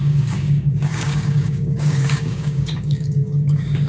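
Juice sipped through a juice-box straw, with scattered short wet slurping and chewing sounds over a steady low hum.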